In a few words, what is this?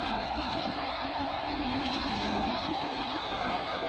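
tractor engine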